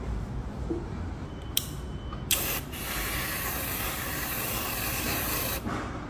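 Aerosol whipped-cream can spraying cream onto a drink: a brief spurt just under one and a half seconds in, then a steady hiss for about three seconds that cuts off sharply.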